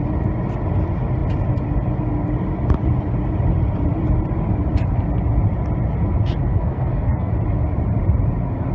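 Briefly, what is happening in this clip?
Car driving on the road, heard from inside the cabin: a steady low rumble of engine and tyres, with a faint hum that wavers slightly in pitch.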